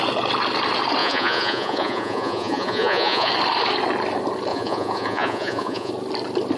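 Seawater splashing and trickling off a fish-corral net as it is hauled up by hand, louder for a moment about two and a half seconds in, with two sharp knocks.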